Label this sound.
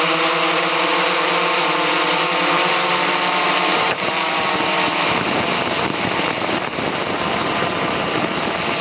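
drone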